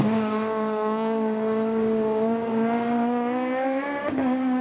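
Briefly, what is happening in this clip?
Peugeot 306 Maxi rally cars' naturally aspirated four-cylinder engines driven hard, the revs climbing in long rising sweeps and dropping back at each gear change.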